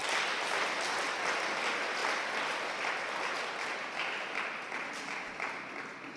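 Congregation applauding, rising suddenly and then slowly dying away.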